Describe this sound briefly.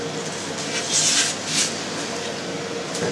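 Plastic cheese mould and follower being handled on a steel tray.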